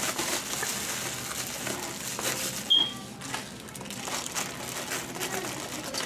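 Plastic bubble-wrap bags crinkling and rustling as parts are handled and packed into a cardboard box, with one brief, loud, high squeak a little over two and a half seconds in.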